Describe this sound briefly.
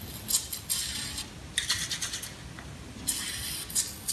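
Aerosol can of STA-BIL fogging oil hissing in two spray bursts.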